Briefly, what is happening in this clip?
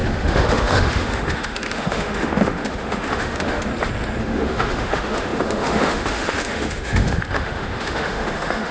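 Mountain bike rolling fast down a dirt trail: tyres rumbling and crunching over dirt, with the bike rattling and knocking over bumps throughout.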